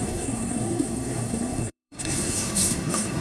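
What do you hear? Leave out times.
Wooden spoon stirring couscous grains moistened with liquid in a bowl, with many small irregular clicks and scrapes against the bowl, over a steady low kitchen hum.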